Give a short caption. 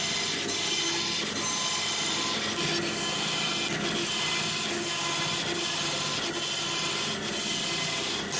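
Band saw running and cutting a series of short slots into a wooden block.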